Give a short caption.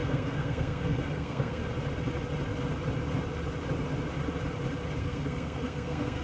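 King horizontal metal-cutting bandsaw running, its 14 TPI bi-metal blade cutting slowly through half-inch-thick steel angle iron.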